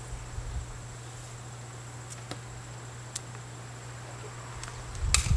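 Open-air PA background: a steady low hum with a faint steady high tone and a few light clicks, then a loud low rumbling thump about five seconds in.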